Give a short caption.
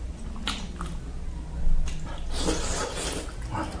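Eating by hand: fingers squishing and scraping food around a plastic plate, with mouth sounds of eating, as a run of irregular small wet clicks.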